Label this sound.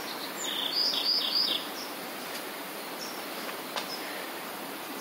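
bird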